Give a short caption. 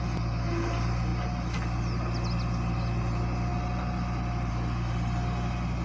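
JCB 3DX backhoe loader's diesel engine running steadily under load while the backhoe digs soil and dumps it into a tipper truck, with occasional sharp knocks and clatters.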